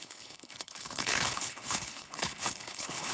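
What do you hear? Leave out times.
Plastic bubble mailer crinkling and rustling as it is handled.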